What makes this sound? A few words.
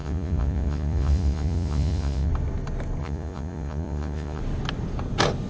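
car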